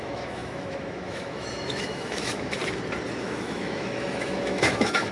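Steady mechanical noise with a few faint steady tones, and a brief clatter with a squeak about four and a half seconds in.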